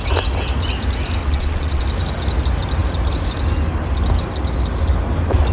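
Small birds chirping over a steady low rumble of outdoor background noise.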